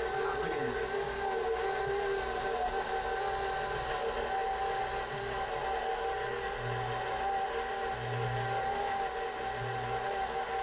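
KitchenAid stand mixer running on low, its motor a steady hum and whine as the beater whips egg-white batter. A low throb recurs about every second and a half in the latter half. The sound is turned down by a noise-reduction filter.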